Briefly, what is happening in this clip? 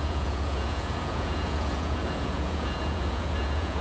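Amtrak Pacific Surfliner passenger train rolling along the station track, a steady low rumble with the noise of its cars passing.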